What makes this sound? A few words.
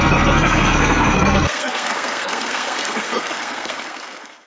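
toy truck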